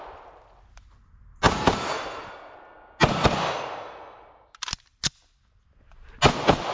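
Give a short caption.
Ported 9mm CZ Shadow 2 Compact pistol fired in rapid strings of a few shots each, with short pauses between strings and an echo trailing each string.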